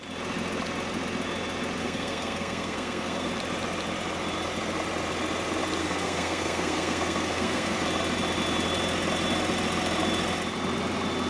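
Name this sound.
car engine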